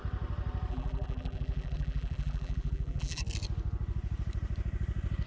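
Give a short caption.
Snowmobile engine running steadily at low revs with an even, rapid pulse.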